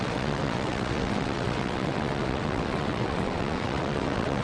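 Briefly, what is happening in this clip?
Whitewater rapids rushing and crashing over and around an inflatable raft, heard up close as a dense, unbroken wash of water noise.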